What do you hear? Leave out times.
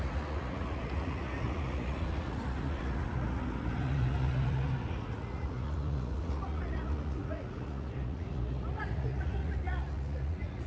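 Road traffic on a town street.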